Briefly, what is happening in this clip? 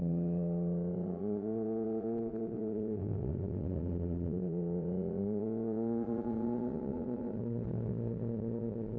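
Yamaha MT-09's inline three-cylinder engine through a Yoshimura R55 slip-on exhaust, under way.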